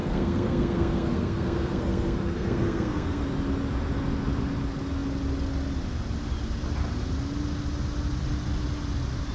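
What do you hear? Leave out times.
Electric trolling motor running, a steady whine whose pitch steps up and down between a few set levels several times as its speed is changed, over a steady low rumble.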